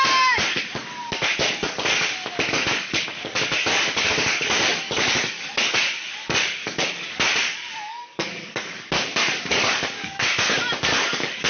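Firecrackers going off in rapid succession: a dense run of irregular sharp cracks and bangs, easing briefly about eight seconds in before picking up again.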